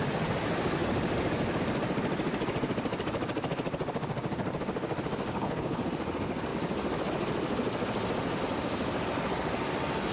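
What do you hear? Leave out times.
Helicopter heard from inside the cabin: a loud steady drone with two high whining tones that slowly fall in pitch.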